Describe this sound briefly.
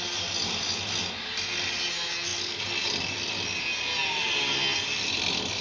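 Handheld angle grinder grinding steel: a steady, hissing grind that runs without a break.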